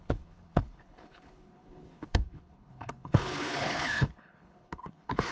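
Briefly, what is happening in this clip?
Power drill run in four short bursts, the later two longer and louder, with scattered sharp knocks and taps of boards and tools between them.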